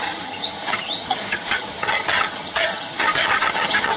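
Irregular metal clicks and knocks as the T-handle screw clamp on a biomass gasifier's lid is worked by hand.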